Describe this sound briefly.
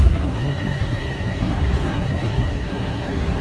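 Bucher rear-loader garbage truck running, its hydraulic bin lifter tipping a large wheelie bin into the hopper and lowering it again.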